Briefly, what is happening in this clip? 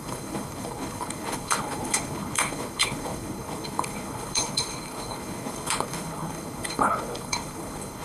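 Someone eating soup from a porcelain bowl with chopsticks: scattered clicks of the chopsticks against the bowl and quiet chewing.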